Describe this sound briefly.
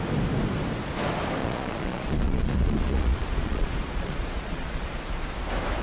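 Thunderstorm: steady heavy rain with repeated rolling thunder rumbles.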